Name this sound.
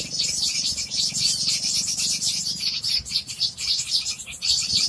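songbirds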